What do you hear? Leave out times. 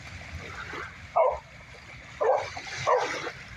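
Boxer dogs barking in play in shallow water.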